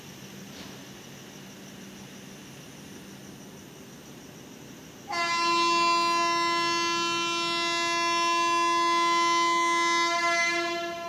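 A WAP7 electric locomotive's horn sounds one long, steady blast of about six seconds, starting about five and a half seconds in. Before it there is a faint steady low hum from the standing train.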